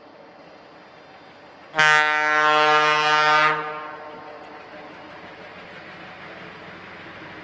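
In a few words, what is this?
train horn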